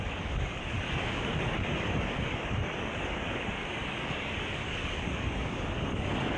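Small surf waves washing and breaking on a sandy shore, a steady rushing wash mixed with wind buffeting the microphone.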